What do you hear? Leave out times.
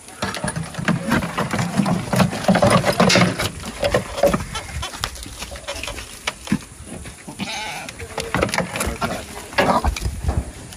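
Nigerian Dwarf goats bleating several times.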